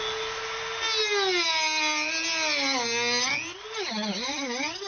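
A corded Dremel rotary tool whines at high speed as it cuts through the fiberglass resin that bonds the trailer's floor to the wall. Its pitch holds steady for about a second, then drags down and wavers up and down as the tool is loaded into the cut.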